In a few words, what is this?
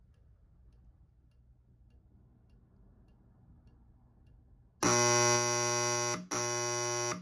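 alarm horn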